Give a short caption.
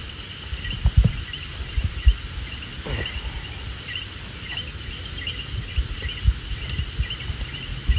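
Night insect chorus: a steady high trill with rows of quick repeated chirps beneath it, over scattered low thumps and scuffling.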